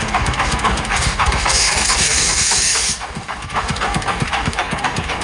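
Công nông three-wheeled dump truck's 40-horsepower diesel engine idling with a rapid, even chug. About two seconds in, a loud hiss of air lasts roughly a second and a half.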